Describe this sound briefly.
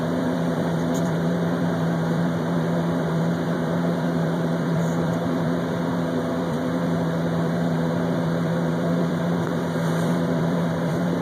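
Steady low hum with an even hiss over it.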